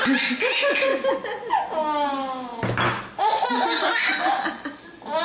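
A seven-month-old baby laughing in repeated high-pitched bursts, with one long falling-pitched squeal of laughter about one and a half seconds in.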